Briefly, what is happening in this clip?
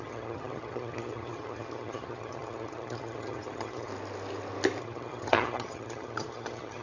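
Metal spoon stirring a thick rice-flour paste in a glass bowl.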